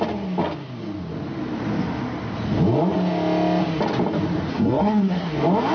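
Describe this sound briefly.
Lamborghini Huracán LP610-4's 5.2-litre V10 revved in neutral in Strada (street) mode, heard from inside the cabin. The revs are blipped again and again, each burst rising and falling, often two in quick succession, with the engine dropping back to idle between.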